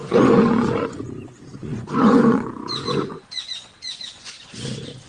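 Two male lions fighting each other, roaring in two loud outbursts in the first three and a half seconds, then shorter, quieter calls near the end.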